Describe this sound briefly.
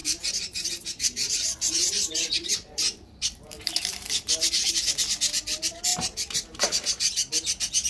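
Candy packaging being handled.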